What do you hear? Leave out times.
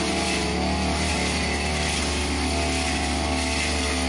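Backpack-mounted 328 two-stroke brush cutter running at high speed, its engine pitch wavering up and down as the blade cuts through tall weeds.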